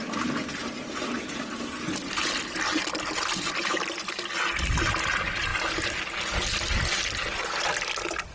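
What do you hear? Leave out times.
Wooden paddle stirring liquid in a metal pot, with scattered knocks and splashes.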